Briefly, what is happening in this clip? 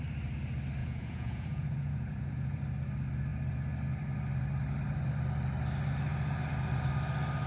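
Freight train passing: a Canadian Pacific SD60-3 diesel locomotive's EMD 16-cylinder two-stroke engine running steadily, with the autorack cars' wheels rolling on the rails.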